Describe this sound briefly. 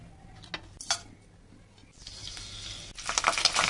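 A few scattered knocks and clicks.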